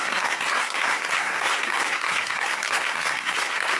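Large audience applauding steadily: dense, continuous clapping from many hands.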